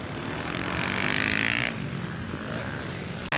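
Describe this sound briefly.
Several motocross dirt bikes' engines revving up and down as they ride a dirt track, their pitch rising and falling with the throttle.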